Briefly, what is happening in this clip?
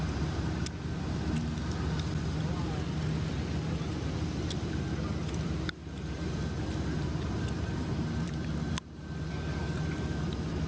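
SUV engines idling steadily, with voices talking faintly in the background.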